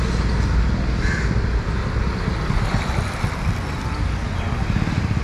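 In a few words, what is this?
crow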